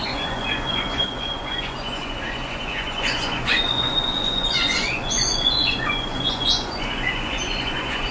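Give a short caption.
Birds calling.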